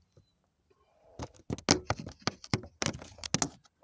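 A smartphone being handled and set down, with a quick run of clicks, knocks and rubbing against its microphone starting about one and a half seconds in.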